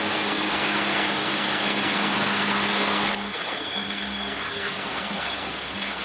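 Pressure washer spraying rinse water over an engine bay: a loud hiss of spray over a steady motor hum, which drops sharply about three and a half seconds in. After that the spray is quieter and the hum cuts in and out.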